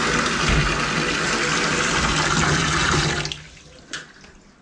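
Water running from a laundry tub faucet into the plastic basin, a steady splashing rush that cuts off about three and a half seconds in, leaving only a faint knock or two.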